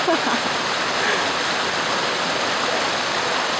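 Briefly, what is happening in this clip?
Shallow stream running over rocks, a steady rush of flowing water.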